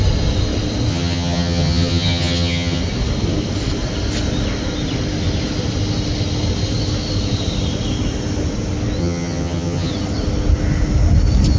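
Outdoor ambience: small birds chirping over a steady low rumble, with a faint steady hum through most of the first part and the rumble growing louder near the end.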